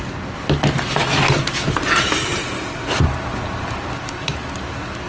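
Small clicks and taps of hands working on an opened laptop's internal cable connectors and parts, with a brief rustle in the middle; the sharpest click comes about three seconds in.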